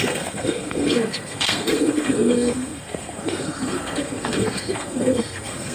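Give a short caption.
Domestic pigeons cooing over and over in a loft, low wavering calls.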